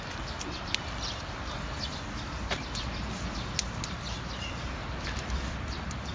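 Outdoor park ambience while walking: a steady low rumble with scattered light clicks of footsteps and a few short bird chirps.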